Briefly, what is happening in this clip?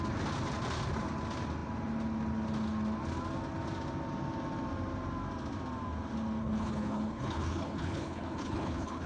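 Alexander Dennis Enviro200 bus engine heard on board, revving up and falling back again and again as the bus pulls away and slows. A rising and falling whine rides above the engine note. This distinctive sound has been fixed on most other E200s.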